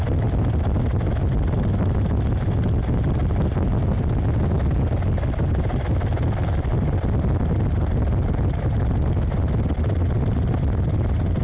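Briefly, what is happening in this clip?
Helicopter noise heard from on board: a steady low rumble of engine and rotor, with a thin high whine that comes and goes.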